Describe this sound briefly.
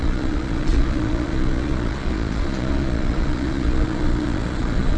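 Steady low hum and rumble of a large machine shop's background noise.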